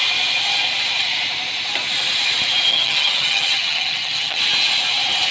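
Sawmill band saw running, a loud, steady mechanical din with an even high whine over it.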